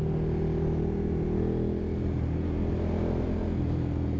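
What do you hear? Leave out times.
KTM motorcycle engine under way, its pitch rising and falling as the throttle is rolled on and off through bends.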